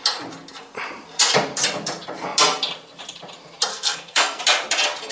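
Irregular metallic clicks, knocks and rattles as the suspension springs at the top of a washing machine drum are worked at their hooks. The springs are stubborn and are not coming out.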